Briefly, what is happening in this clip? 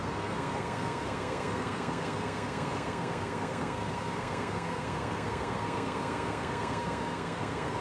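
Excavator engine running under load while its hydraulic drive head turns a steel ground screw into the ground: a steady, heavy machine noise.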